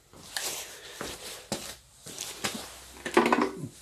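A few faint knocks and rustles of handling, with a short pitched sound about three and a half seconds in.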